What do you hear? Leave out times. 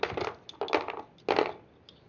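Steel sockets and a ratchet handle clinking against each other and the plastic tray of a socket set as a gloved hand picks through it.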